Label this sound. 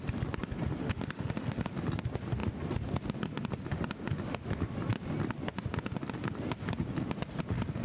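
fireworks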